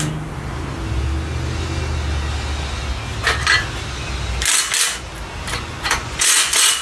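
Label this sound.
valve spring compressor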